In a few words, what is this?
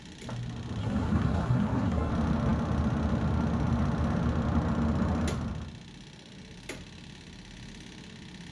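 washing machine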